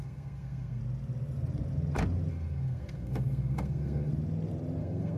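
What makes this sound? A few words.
car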